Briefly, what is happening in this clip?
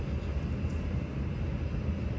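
Steady low mechanical rumble of room machinery.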